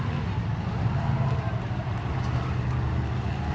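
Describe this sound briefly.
Race-car engines of linked stock cars in a figure-8 train race, running together as a steady low drone.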